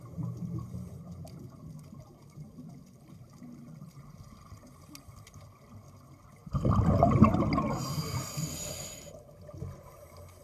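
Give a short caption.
Scuba breathing through a regulator, heard close up underwater.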